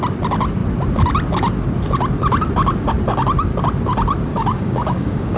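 Skinny pig (hairless guinea pig) making a steady run of short, soft squeaks, each dropping slightly in pitch, often in pairs, two to four a second.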